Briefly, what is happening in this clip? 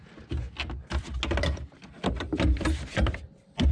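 Plastic engine cover of a Mercedes-Benz ML350 being set onto the engine and pressed down into its mounts.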